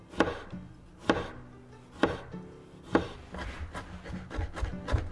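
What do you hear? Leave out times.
Chef's knife cutting garlic cloves on a cutting board.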